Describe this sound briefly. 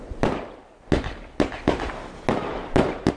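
Consumer fireworks going off in the air.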